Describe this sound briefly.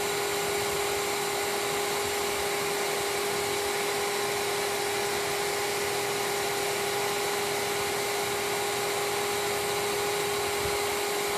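Plunge router running with a vacuum hose on its dust port, a steady high whine, while it routs out a shallow inlay recess in poplar.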